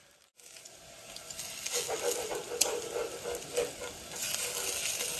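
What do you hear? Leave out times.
Bacon and eggs frying in a cast-iron skillet on a Coleman camp stove, sizzling and crackling, with a spatula scraping and clinking in the pan.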